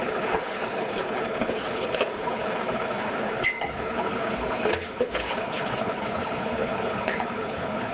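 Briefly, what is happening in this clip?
A metal teaspoon scooping ground coffee and clinking against ceramic mugs and the coffee container, in scattered sharp clicks. Underneath runs a steady rushing noise.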